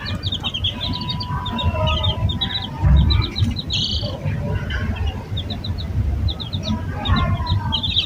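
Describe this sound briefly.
Chicks peeping: faint, fast runs of high chirps that go on almost without a break, with a few lower, softer calls mixed in.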